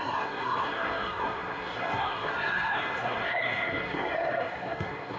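Players' shouts and calls across the pitch, carrying in a near-empty stadium, with a few short thuds of the ball being struck.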